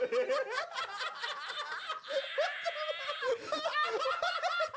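A group of people laughing hard together, a man's loud laughter among them.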